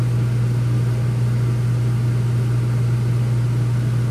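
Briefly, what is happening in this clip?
A steady low mechanical hum, unchanging throughout, with a faint even hiss under it.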